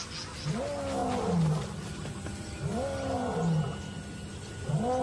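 Male lion roaring: three deep calls about two seconds apart, each rising and then falling in pitch. It is a territorial roar from the pride's resident male, a plain message that he holds this ground.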